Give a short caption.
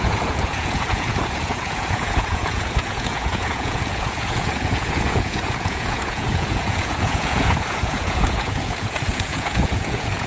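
Speedboat under way, heard from on board: a steady low engine rumble under the rushing hiss of water and wind along the hull.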